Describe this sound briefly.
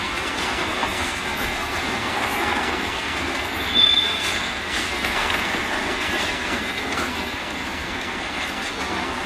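Long freight train of container wagons rolling past, steady rumble of wheels on rail with rail-joint clicks.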